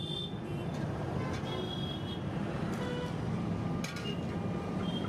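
Steady traffic noise from a nearby road, with a few sharp metallic clinks of steel serving utensils against steel pots about three and a half seconds in and again near the end.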